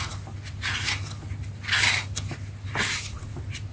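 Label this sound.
book pages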